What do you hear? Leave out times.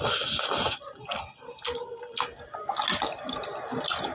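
Eating hot noodles with moringa leaves.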